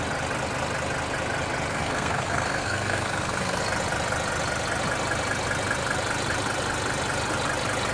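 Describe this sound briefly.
Mercedes-Benz 300D's five-cylinder diesel engine idling steadily.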